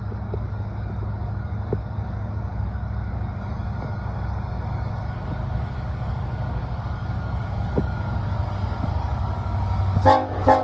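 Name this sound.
diesel locomotive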